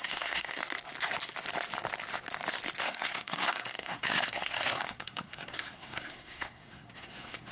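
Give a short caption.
A foil wrapper on a Topps baseball-card jumbo pack being crinkled and torn open.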